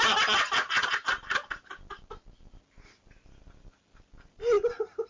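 Two men laughing hard, a loud outburst that fades over about two seconds into muffled chuckles, then another short run of 'ha-ha' laughs near the end.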